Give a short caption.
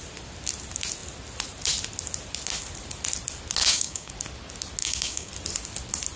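Log campfire crackling, with scattered sharp snaps and pops at irregular intervals.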